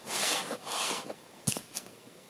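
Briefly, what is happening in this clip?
Sealed cardboard shipping box being handled and turned over: several stretches of cardboard rubbing and scraping, with a couple of sharp knocks.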